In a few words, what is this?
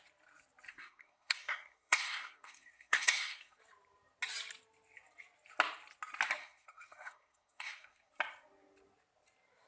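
spatula in wok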